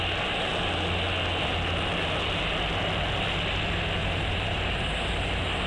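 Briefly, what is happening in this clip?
O&K RH120 E hydraulic mining shovel's diesel engines running in a loud, steady drone with a deep low hum as the machine digs.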